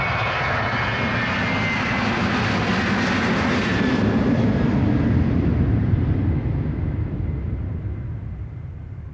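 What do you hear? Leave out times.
Boeing 737-800's CFM56-7B turbofan engines at takeoff thrust through the takeoff roll: a steady high fan whine over a rumble.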